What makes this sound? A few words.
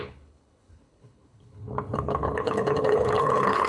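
toy truck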